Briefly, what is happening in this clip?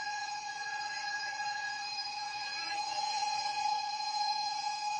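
A steady warning tone held on one unchanging pitch, like a siren or horn sounding continuously, with people's voices underneath.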